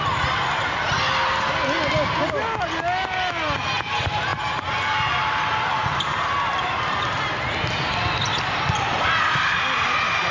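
Indoor volleyball rally in a large hall: sneakers squeak on the sport-court floor, the ball is struck a few times around the middle, and players and nearby courts call out in a constant murmur of voices.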